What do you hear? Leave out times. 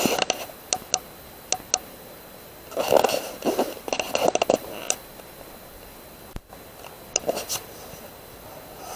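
Irregular scratching and rustling, broken by a run of sharp single clicks.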